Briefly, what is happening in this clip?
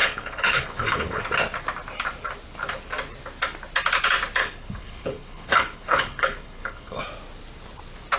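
Irregular clicking and clattering of metal hardware and a small wrench handled while fitting a stabilizer onto an indoor cycling bike's frame, in several short flurries.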